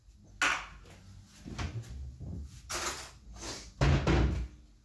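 A kitchen door being opened and shut: a sharp click of it opening, some rummaging and handling noises, then a heavy thump of it closing about four seconds in.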